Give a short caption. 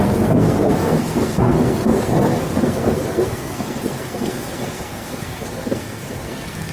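Thunderstorm: steady rain with rolls of thunder.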